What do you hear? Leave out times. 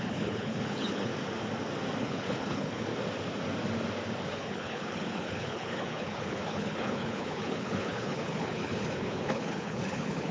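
Motorboat engines running at speed through choppy inlet water, mixed with breaking waves.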